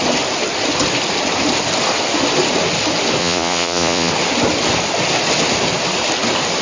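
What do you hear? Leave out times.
Steady rushing of water flowing in an open snow-flushing channel, mixed with the scrape of a snow dump being pushed through snow.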